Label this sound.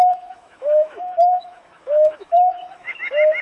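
painted-snipe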